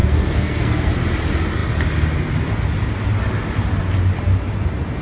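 Steady low rumble of city road traffic, with no distinct event standing out.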